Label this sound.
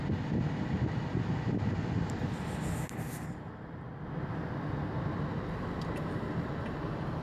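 car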